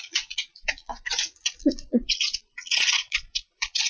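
Plastic candy-bar wrapper crinkling and crackling in quick irregular bursts as it is handled, loudest about three seconds in.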